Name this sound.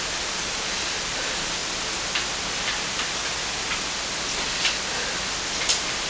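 clicks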